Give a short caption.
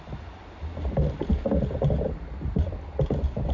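Diesel multiple unit passing close through the station.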